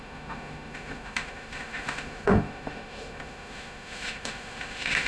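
A loudspeaker driver being handled and set down on the floor: faint clicks and rustles, with one sharp knock about two and a half seconds in as it lands.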